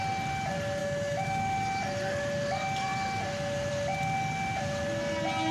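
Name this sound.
train horn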